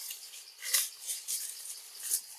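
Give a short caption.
Leaves and twigs rustling and crackling in short, irregular bursts as a baby macaque moves and feeds in the tree branches.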